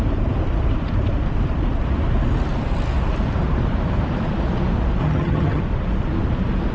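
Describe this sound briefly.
Steady wind buffeting the microphone while cycling at speed, mixed with the hum of road traffic passing on the adjacent road.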